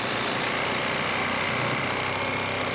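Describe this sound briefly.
Brushless Ryobi 18V cordless reciprocating saw running steadily as its blade saws through a 4x4 wooden post.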